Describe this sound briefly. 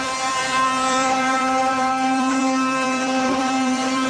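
Wooden axles of ox carts singing as the wheels turn: a continuous droning wail of several overlapping pitches, steady with small shifts in pitch.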